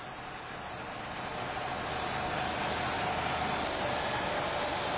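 Steady engine noise of heavy construction machinery, growing louder over the first few seconds.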